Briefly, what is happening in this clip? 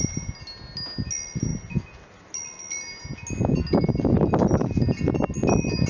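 Hanging wind chimes ringing irregularly, scattered high tinkling notes.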